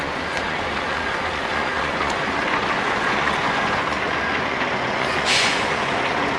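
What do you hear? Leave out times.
Kenworth T800 semi truck's diesel engine running as it pulls a loaded lowboy trailer.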